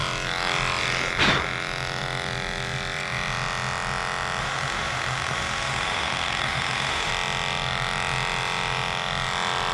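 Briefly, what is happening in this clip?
Cordless pet grooming clippers with a #30 blade running steadily, trimming the fur between a dog's paw pads: an even motor hum with a high whine. The whine shifts slightly as the blade moves through the fur.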